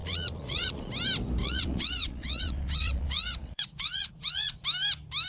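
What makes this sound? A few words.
bird call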